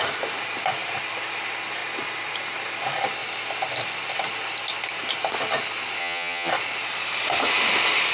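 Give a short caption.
Scraping and sharp clicks from a knife blade prying at a 3D-printed part stuck fast to the printer's bed.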